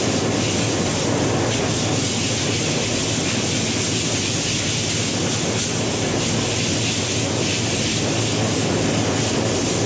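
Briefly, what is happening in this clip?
High-pressure nitrogen from a bottle blasting through a clogged refrigeration condenser coil to clean it, which the technician blames for the freezer's high head pressure. It is a loud, steady hiss that starts and stops abruptly, over the low hum of running condensing units.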